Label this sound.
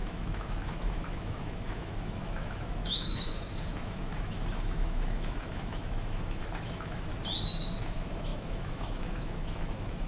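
bird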